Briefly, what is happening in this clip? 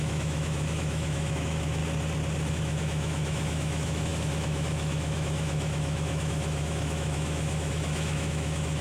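Mitsubishi Fuso bus's 6D16 six-cylinder diesel engine running steadily as the bus drives along, heard from inside the cabin near the driver.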